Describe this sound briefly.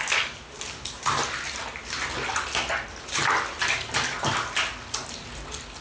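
Bathwater in a tub splashing and sloshing in short, irregular splashes as a puppy is scrubbed by hand.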